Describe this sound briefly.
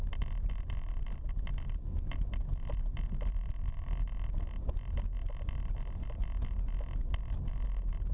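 Car cabin noise while driving over a rutted dirt road: a steady low rumble of engine and tyres, with frequent small knocks and rattles as the car rides over the bumps.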